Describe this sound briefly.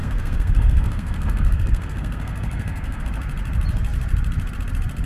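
A car passes by.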